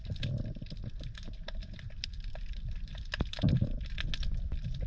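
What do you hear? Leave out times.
Underwater sound heard through a camera housing: a muffled low rumble of moving water with a steady scatter of sharp clicks.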